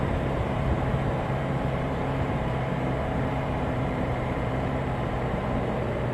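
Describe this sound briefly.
Tractor with a front loader driving along a farm track, its engine running steadily at a low, even pitch. The loader and attachment rattle over the bumps.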